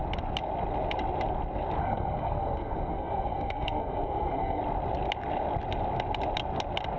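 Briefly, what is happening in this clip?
Steady riding noise of a bicycle on the move, picked up by a GoPro camera mounted on the rig: wind and tyre rumble, with many small clicks and rattles running through it.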